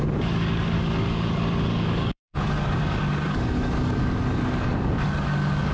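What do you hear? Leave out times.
Suzuki GS750's air-cooled inline-four engine running under way while the motorcycle is ridden, its note stepping up and down several times with throttle and gear changes.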